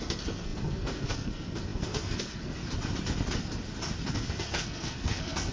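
Moving passenger train heard from an open door or window of its coach: a steady running rumble with frequent irregular clicks and clatter of the wheels on the rails.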